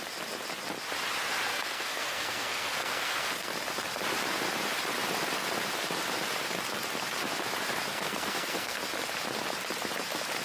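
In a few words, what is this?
rain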